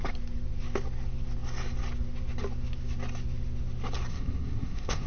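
Stiff cardboard baseball cards being thumbed through by hand, their edges sliding and flicking against one another in short, soft scrapes and ticks at irregular intervals, over a steady low hum.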